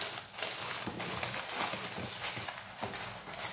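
Crumpled kraft packing paper rustling and crinkling as it is pulled about inside a cardboard box: a dense, irregular run of crackles.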